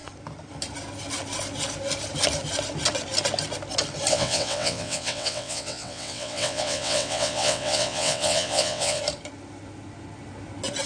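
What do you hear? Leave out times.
Wire whisk beating custard of milk, egg yolks and cornflour in a metal pot, in fast continuous scraping strokes against the pot as it heats.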